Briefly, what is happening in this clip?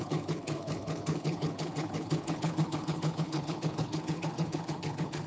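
CNY portable computerized embroidery machine stitching a design at a fast, even pace.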